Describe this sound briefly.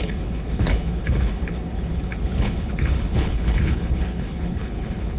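Road noise inside a moving vehicle: a steady low rumble of engine and tyres, with scattered light clicks and rattles.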